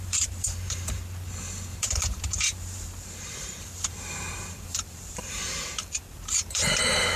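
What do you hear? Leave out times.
A screwdriver working at the retaining screw inside a Makita drill's quick-release chuck: irregular metallic clicks, taps and scrapes, with a few longer rasping bursts.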